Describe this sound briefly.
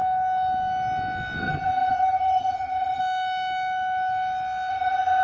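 Federal Signal 2001-130AC rotating electromechanical warning siren sounding a steady alert tone as a test, its level swelling and dipping as the horn turns.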